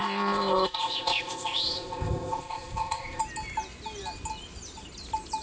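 A long, steady low-pitched call cuts off abruptly about half a second in. Birds then chirp with quick downward-sweeping notes, over a short note repeated about three times a second.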